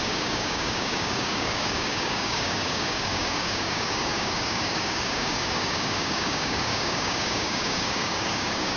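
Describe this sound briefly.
A mountain river in flood, swollen by violent downpours, its muddy whitewater rushing and pouring over a drop in the riverbed: a loud, steady rush of water with no change throughout.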